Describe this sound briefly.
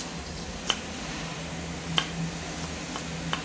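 Chef's knife dicing carrot on a wooden cutting board: sharp knocks of the blade striking the board, about seven at uneven intervals, over a steady low hum.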